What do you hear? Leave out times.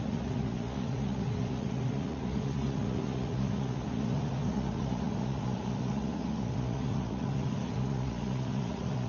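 Motorboat engines running steadily at high planing speed, a constant droning hum, over the rush of water and spray along the hull and wind noise.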